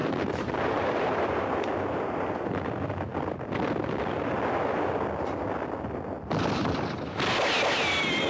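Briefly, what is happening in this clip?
Explosions from a battlefield bombardment.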